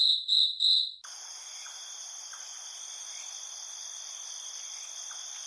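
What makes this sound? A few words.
cricket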